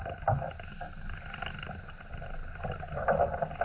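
Small waves lapping against the plastic hull of an RTM Hiro kayak: a low steady wash with a few short slaps, one about half a second in and another a little after three seconds.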